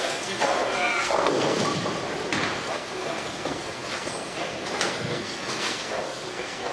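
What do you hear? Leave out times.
Bowling alley din: indistinct chatter of voices with repeated thuds and crashes of balls hitting lanes and pins.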